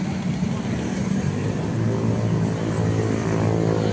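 Motorcycle engine running steadily at low speed, a low even drone amid street traffic.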